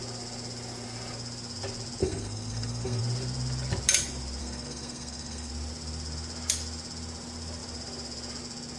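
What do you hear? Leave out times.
A caulking gun being squeezed in short strokes.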